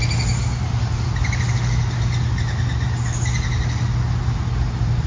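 A bird giving about five short, buzzy calls over the first four seconds, over a steady low hum.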